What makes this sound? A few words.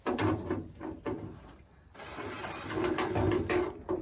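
cordless drill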